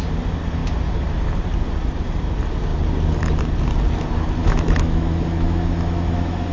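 A car driving at a steady pace: a continuous low engine and road rumble. A few short clicks or knocks cut through it, one about half a second in and a brief cluster just past the middle, the loudest around four and a half seconds in.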